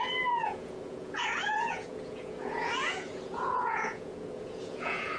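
Hungry domestic cat meowing again and again, about five fairly quiet meows spaced roughly a second apart, each rising and falling in pitch.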